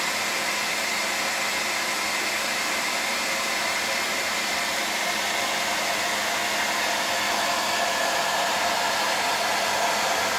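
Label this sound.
electric blower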